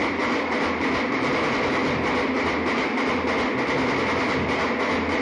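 Large dhol-tasha troupe playing: dozens of dhol barrel drums beaten together in a loud, dense, unbroken rhythm.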